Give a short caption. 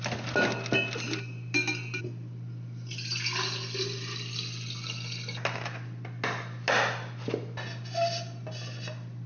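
A large insulated tumbler being filled and closed on a kitchen counter.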